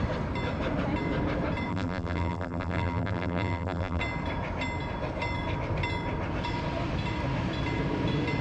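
Wooden carriages of a narrow-gauge steam train rolling away along the track. Wheels click over the rail joints in a quick, even rhythm, each click carrying a short, high metallic squeal, over a steady rumble.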